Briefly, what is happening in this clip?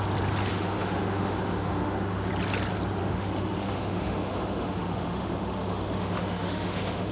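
A steady low motor hum, like a boat engine, over lake water lapping and splashing.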